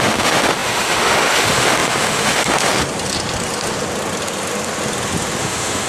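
Wind and road noise on the microphone of a camera carried on a moving bicycle. A loud rushing with surges and a sharp click about two and a half seconds in, then a softer, steady hiss.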